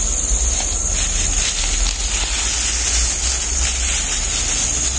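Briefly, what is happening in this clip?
Steady high-pitched drone of tropical forest insects over a low rumble of wind and handling on a phone microphone, with scattered rustles of fern fronds and undergrowth as people push through and pick.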